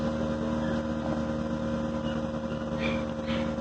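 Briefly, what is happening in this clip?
Steady electrical mains hum of several pitches, with scattered faint short clicks and rattles over it.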